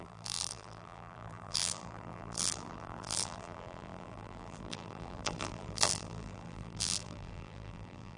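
Hand ratchet clicking in short strokes as the nuts on the radiator's top bracket and rubber isolators are snugged down, about seven bursts spaced a second or so apart. A steady low hum from a shop fan runs underneath.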